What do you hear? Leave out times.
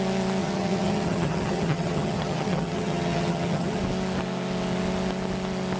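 DJI Phantom 2 quadcopter's four electric motors and propellers heard from the GoPro on board: a steady, several-toned hum over the rush of air from the props.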